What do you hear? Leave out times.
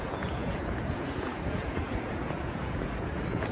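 Street ambience picked up by a phone carried while walking: indistinct voices of people nearby over a low wind rumble on the microphone, with traffic in the background.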